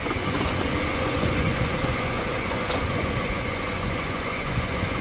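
Subaru Forester's flat-four engine idling with a steady hum and a faint whine. A click about two and a half seconds in fits the driver's door being opened.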